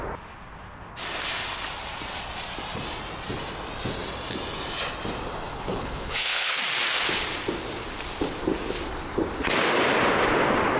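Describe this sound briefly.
Pyroland Populum ball-head bomb rockets fired one after another: loud rushing whooshes and shell bursts, several starting suddenly.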